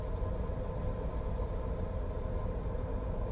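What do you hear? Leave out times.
Car driving on a wet road: a steady low rumble of engine and tyres with a constant drone.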